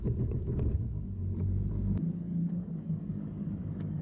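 Yamaha FX Cruiser HO WaveRunner's engine running steadily on the water, a low engine tone with a strong low hum.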